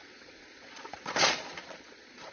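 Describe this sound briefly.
Water trickling steadily.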